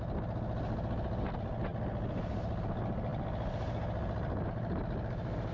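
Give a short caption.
A fishing boat's diesel engine running steadily under way while trolling.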